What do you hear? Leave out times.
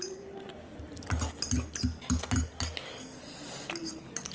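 Metal spoons clinking and scraping against small ceramic bowls while two people eat.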